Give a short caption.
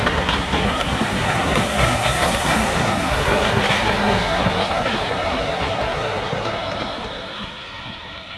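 Ex-LSWR M7 class 0-4-4 tank steam locomotive no. 30053 and its coaches passing by.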